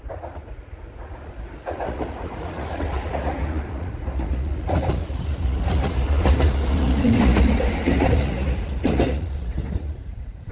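JR Kyushu KiHa 220 single-car diesel railcar passing: a low rumble of the diesel engine and wheels grows louder as it approaches, is loudest in the middle with the wheels clacking several times over rail joints, then fades as it moves away.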